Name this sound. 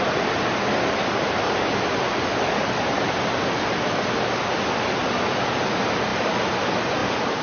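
fountain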